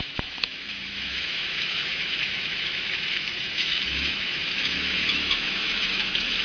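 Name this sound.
SUV engine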